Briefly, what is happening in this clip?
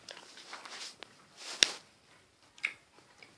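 Candy sticks being chewed close to the microphone: a string of short crackly crunches.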